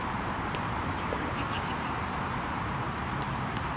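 Steady outdoor background noise at a ballfield, with faint distant voices and a few faint clicks.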